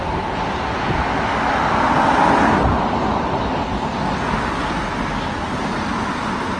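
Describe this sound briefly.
Electric passenger train passing below and running away into the tunnel.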